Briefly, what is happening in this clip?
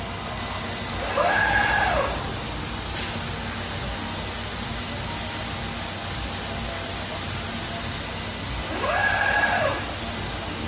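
MultiCam MG Series CNC router running with a steady hiss.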